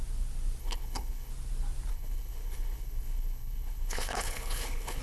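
Paper rustling as a picture book's page is handled and turned, a short burst of rustle near the end, preceded by two faint clicks, over a low steady hum.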